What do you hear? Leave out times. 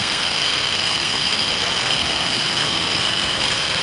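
Kawasaki ZR-7S motorcycle ridden at speed: loud, steady wind and road rush over the bike-mounted camera, with the air-cooled inline-four engine running beneath it.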